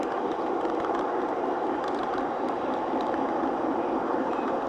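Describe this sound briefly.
Lionel O-scale model train running on three-rail track: a steady rolling rumble of motor and wheels, with a few light ticks, heard from on board the moving train.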